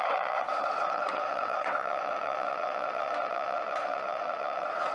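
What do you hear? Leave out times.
RC model tank running with a steady hum.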